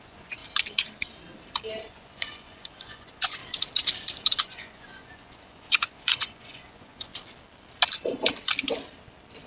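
Computer keyboard typing: faint keystrokes in short, irregular bursts separated by pauses.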